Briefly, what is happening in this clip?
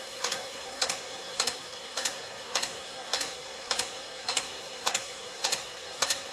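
On-car brake disc lathe turning a vehicle's hub and rotor.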